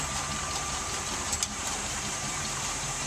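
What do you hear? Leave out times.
Engine of a Diamond T flatbed truck idling steadily, with faint scattered ticking over it.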